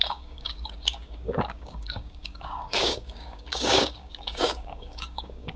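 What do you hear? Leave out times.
Close-miked eating: a person biting into and chewing pieces of braised bone-in meat.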